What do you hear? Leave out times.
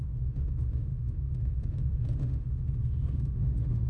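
Tata Punch compact SUV driving over a rough, unpaved gravel road, heard from inside the cabin: a steady low rumble of engine and tyres on the loose surface, with a few faint knocks.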